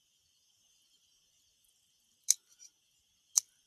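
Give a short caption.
Steady chorus of night insects, like crickets, in two high even bands.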